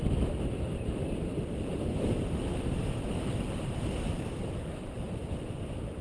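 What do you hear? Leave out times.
Airflow rushing over the microphone of a paraglider in flight, surging and easing.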